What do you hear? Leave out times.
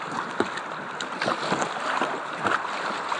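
Whitewater rushing and splashing around a kayak running a rapid, with wind on the microphone. Several louder surges of splashing, as water and paddle strokes break over the deck.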